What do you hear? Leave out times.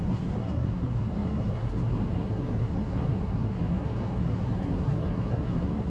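Steady cabin noise inside an Embraer ERJ-145.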